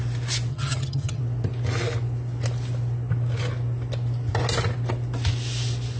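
Cardstock being handled and pressed together on a wooden tabletop: scattered rustles and light taps, with a couple of sharper knocks about four and a half seconds in. A steady low hum runs underneath.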